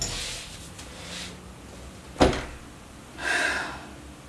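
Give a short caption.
Wooden front door being shut: a few latch clicks and rattles.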